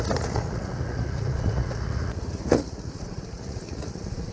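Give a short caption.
Small motor scooter engine running as the scooter rides over a rough dirt road.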